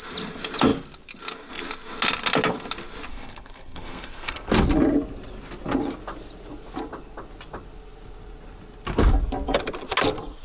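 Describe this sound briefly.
Squeaks, clicks and knocks of a camping trailer's metal fittings and hatches being handled during setup, with a low rumble at times.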